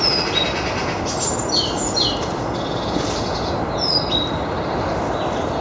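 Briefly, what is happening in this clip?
Woodland birds calling.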